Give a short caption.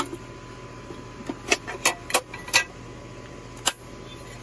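Sharp metal clicks and clacks from the sheet-metal cover of an outdoor AC disconnect box being flipped open and handled while the power is shut off. They come in clusters.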